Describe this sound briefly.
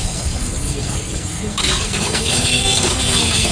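Flat metal spatula repeatedly scraping and knocking against a large iron kadhai as potatoes, peanuts and curry leaves are tossed in hot oil, with the oil sizzling. A steady low rumble runs underneath.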